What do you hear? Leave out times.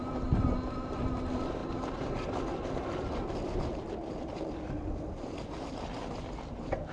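Aventon Aventure fat-tire e-bike riding through fresh snow: the motor's steady whine under pedal assist over the rushing noise of the fat tyres rolling on snow.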